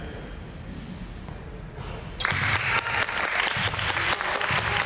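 Spectators' applause bursts out suddenly about two and a half seconds in, a dense patter of many hands clapping in a gym, as after a made free throw.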